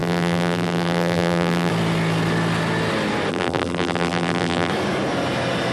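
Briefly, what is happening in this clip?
Kawasaki Teryx 750 side-by-side's V-twin engine running steadily while driving along a dirt and gravel track.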